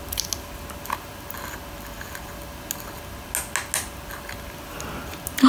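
Small plastic glitter pot being handled and its lid unscrewed: faint rubbing and light clicks, then three sharp plastic clicks about three and a half seconds in as the lid comes off. A short rising vocal sound near the end.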